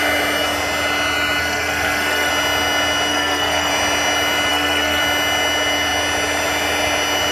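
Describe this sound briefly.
Stampin' Up! craft heat gun blowing steadily with a constant motor hum, drying wet watercolour ink on paper.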